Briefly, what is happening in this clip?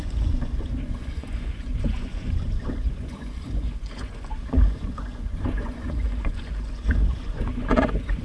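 Strong wind buffeting the microphone over rough water.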